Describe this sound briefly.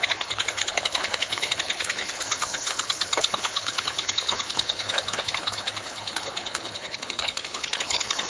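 Mamod SL1 live-steam model locomotive running fast, its exhaust making a rapid, even chuffing.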